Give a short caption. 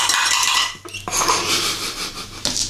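Small hard-shelled chocolate candy eggs clicking and clattering against a dish as they are picked up and handled, in scattered small clinks.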